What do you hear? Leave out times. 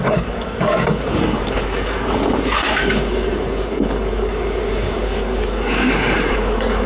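Honey bee swarm buzzing as it is brushed off its comb onto a sheet, with scattered sharp knocks and scrapes from the work inside the wooden barrel.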